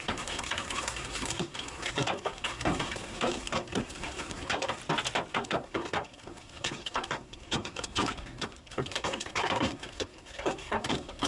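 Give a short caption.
Hailstones pelting a vehicle's body and windshield: a dense, irregular patter of sharp cracks and knocks, some much louder than others.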